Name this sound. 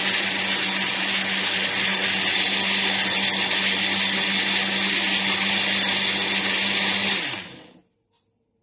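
blender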